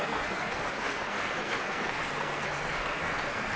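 Opera-house audience applauding steadily as the conductor takes his place in the pit at the start of the act.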